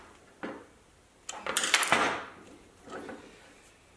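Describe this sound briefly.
Aluminium slide parts being handled and worked by hand.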